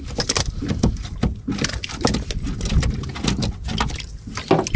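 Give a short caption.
Irregular clicks, knocks and rustling from a fish grip and hands unhooking small horse mackerel from a sabiki rig. The handling comes in busier stretches with sharp taps between.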